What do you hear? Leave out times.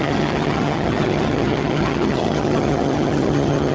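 Subway train running through an underground station.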